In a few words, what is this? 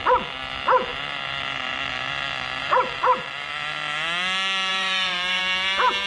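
model engine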